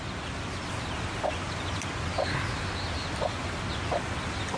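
Chickens clucking, single short clucks about once a second, over a steady hiss. One sharp crack comes about two seconds in.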